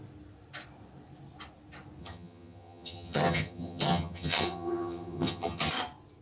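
Metal spoon knocking against steel cookware while hot sugar syrup is spooned out: a few faint taps, then four sharp clinks in the second half, one leaving a ringing tone for about a second.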